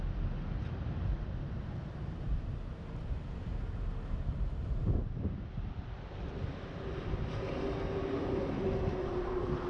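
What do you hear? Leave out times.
Wind buffeting the microphone over the noise of cars passing on the highway.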